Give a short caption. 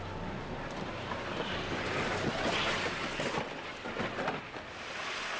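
Wooden runners of a wicker toboggan sliding fast down an asphalt street.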